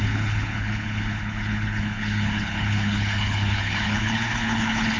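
Heavy diesel engine running at a steady speed, an even low hum with no change in pitch.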